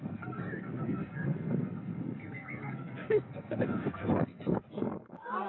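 Indistinct, distant voices of children and adults outdoors, over a steady background noise, with a brief louder call about four seconds in.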